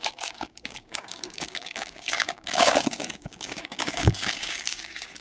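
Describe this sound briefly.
Foil wrappers of Bowman jumbo baseball-card packs crinkling and tearing as the packs are ripped open and handled.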